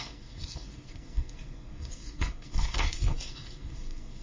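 Paper pages of a small instruction booklet being opened and handled: a short rustle at the start, then a few crisp paper rustles and taps between about two and a half and three and a half seconds in.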